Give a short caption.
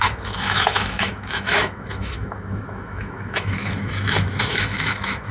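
Cardboard backing of a toy-car blister pack being torn open by hand in several bouts, with crinkling of the clear plastic blister and scattered sharp clicks.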